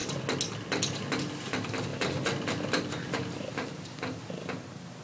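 A cat's paws and claws tapping against a mirrored closet door as it bats at its reflection: quick faint clicks, several a second, that thin out and stop near the end.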